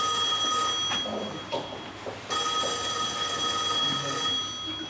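Telephone ringing: two long rings, the first cutting off about a second in and the second lasting about two seconds from halfway through.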